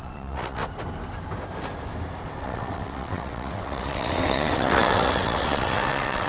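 Drayson B12/69EV electric racing car passing at speed: a high whine from its electric drivetrain over tyre and wind noise, swelling to its loudest about four and a half seconds in and then easing as it pulls away.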